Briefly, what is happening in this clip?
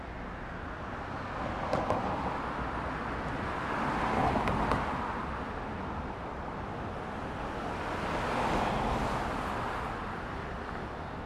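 Street traffic: cars passing one after another, each swelling and fading, over a steady roadway hum.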